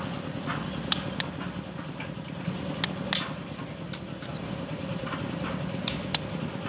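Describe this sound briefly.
An engine running steadily with an even hum, and frequent short clicks and scrapes of a mason's steel trowel working wet sand-cement mortar.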